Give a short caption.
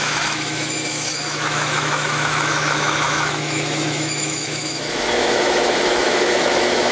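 A bandsaw cutting a small piece of teak.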